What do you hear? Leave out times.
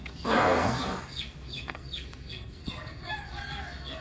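Chickens.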